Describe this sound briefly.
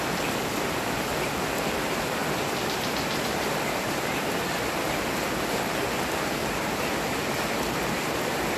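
Heavy rain falling steadily on a paved lane and on stall awnings and tarps, a dense, even hiss with a few sharper drip ticks.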